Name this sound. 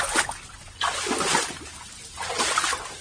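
wading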